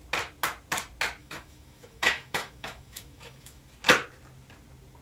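Deck of tarot cards being shuffled hand to hand: a string of about a dozen soft, irregular card taps and slaps, the loudest a little after four seconds in.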